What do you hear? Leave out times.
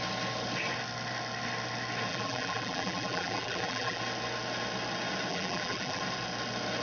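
Drill press running with a 7/32-inch bit cutting holes through a thin steel plate, a steady motor hum under the grinding of the bit in the steel.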